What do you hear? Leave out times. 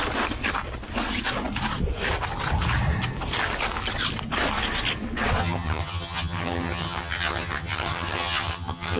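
Crampons crunching and scraping in snow, step after step, an uneven run of crisp crunches.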